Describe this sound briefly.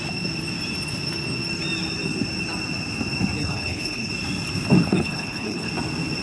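Steady high-pitched drone of insects, holding one pitch throughout.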